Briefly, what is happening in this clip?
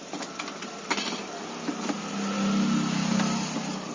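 Clicks and knocks of circuit boards and cables being handled inside an opened LED TV's plastic back cabinet.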